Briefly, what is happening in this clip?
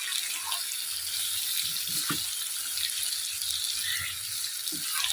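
Chicken pieces with fresh tomatoes and green chillies sizzling in hot oil in a pan, a steady hiss, with a spatula stirring and scraping against the pan now and then.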